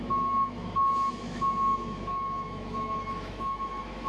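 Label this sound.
reversing alarm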